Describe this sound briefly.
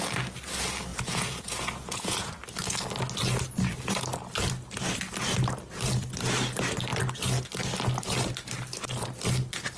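Slime being stretched, pressed and squeezed by hand, giving irregular sticky clicks, pops and crackles.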